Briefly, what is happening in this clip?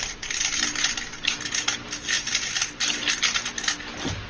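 Plastic speedcubes being turned rapidly while they are scrambled, a fast continuous clicking and clacking.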